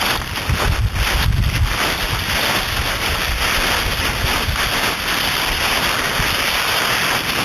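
Dry fallen leaves rustling and crackling as Yorkshire terrier puppies scamper and tumble through them, with a few low bumps on the microphone between a half and one and a half seconds in.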